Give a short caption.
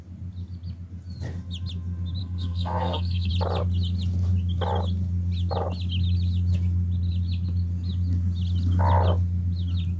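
A brood of chicks peeping continuously with short high chirps.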